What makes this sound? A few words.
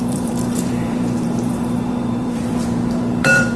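knife chopping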